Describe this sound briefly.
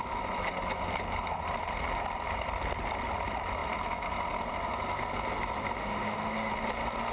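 Racing kart engine running at speed, recorded onboard, its pitch rising and falling as the driver works the throttle, over a heavy steady rumble.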